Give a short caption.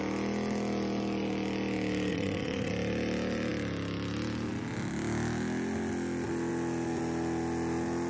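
1971 Dodge Charger's 400 cubic-inch big-block V8 held at high revs during burnouts, its pitch rising and falling, in several short clips cut one after another.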